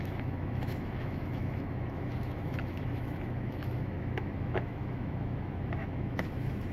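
Steady low hum inside a parked semi-truck's cab with the air conditioning running. Over it come a few faint clicks and scrapes of a spoon stirring macaroni and cheese in a plastic bowl.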